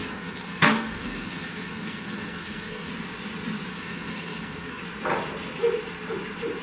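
Kitchen faucet running into a metal cake pan held beneath it, a steady splashing hiss as the pan fills with water. A sharp knock comes about half a second in, the loudest sound here, and two softer knocks follow near the end.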